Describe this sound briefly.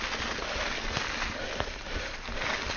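Mountain bike rolling fast downhill over a rough, leaf-covered dirt trail: steady tyre noise with frequent knocks and rattles from the bike over the bumps, picked up through the handlebar mount.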